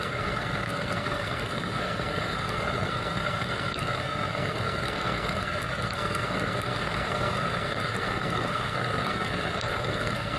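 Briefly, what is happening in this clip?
Motorcycle riding along a wet road.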